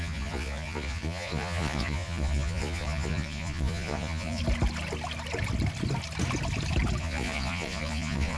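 Shallow stream of water running and trickling over rock, a steady splashing rush with many small irregular spatters.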